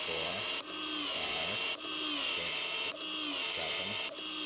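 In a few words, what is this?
PEX expansion tool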